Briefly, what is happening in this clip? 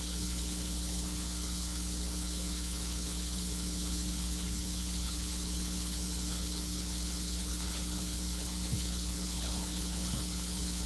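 Steady electrical mains hum with a constant hiss.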